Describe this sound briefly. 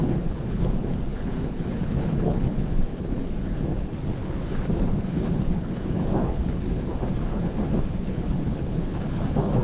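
Rolling thunder from a supercell thunderstorm, rumbling on without a break and swelling louder at irregular moments.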